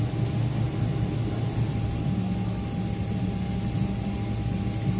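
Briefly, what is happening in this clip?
Cabin noise inside a Boeing 767-400ER airliner taxiing.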